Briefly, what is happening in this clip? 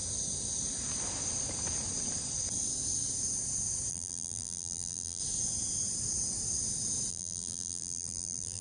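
Steady high-pitched chorus of crickets and other insects.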